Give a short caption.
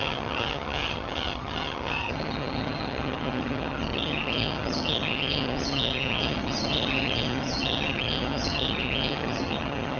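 Several male Andean cocks-of-the-rock calling.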